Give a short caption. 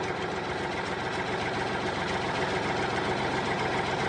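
An engine running steadily at idle.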